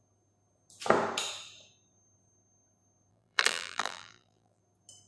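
Kitchen utensils knocking against dishes while ingredients are measured and added: one loud knock with a short ring about a second in, two sharp knocks close together about three and a half seconds in, and a faint metallic ping near the end.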